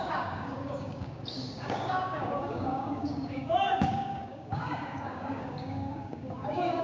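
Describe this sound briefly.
Volleyball rally: repeated sharp hits of the ball off players' hands and arms, a few of them loud, mixed with near-constant shouting and chatter from players and spectators, echoing in a large covered court.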